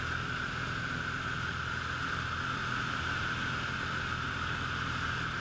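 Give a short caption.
Piper PA-25 Pawnee's piston engine and propeller running steadily in the climb-out after takeoff, heard from inside the cockpit: a loud, even low drone under a steady hiss.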